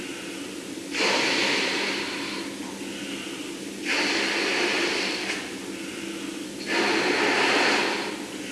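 Three breathy rushes of air, about one every three seconds, each starting suddenly and fading over a second or two, over a faint steady hum. They are most likely air blown to work the clown mask's inflatable balloon nose.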